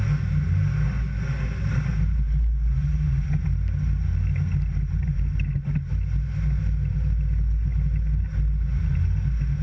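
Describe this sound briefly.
Off-road vehicle engine running while driving over a muddy dirt track, with heavy low rumble of wind and road noise on the microphone; the engine pitch wavers up and down with the throttle.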